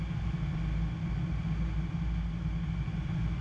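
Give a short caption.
Piper PA-25-235 Pawnee's six-cylinder Lycoming O-540 engine and propeller running steadily in flight, heard from inside the cockpit.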